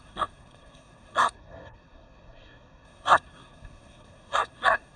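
Shetland sheepdog barking: six short barks, irregularly spaced, with two in quick succession at the start and two more near the end.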